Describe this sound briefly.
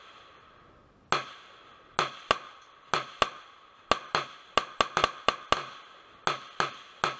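Handgun shots at an outdoor range.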